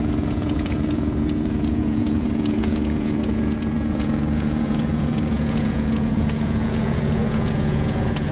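An engine running steadily at a constant speed, with a low hum of several held tones and no revving. Faint sharp ticks sound over it.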